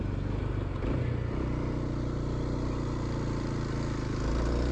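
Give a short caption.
Motor vehicle engine running steadily under loud road and wind noise.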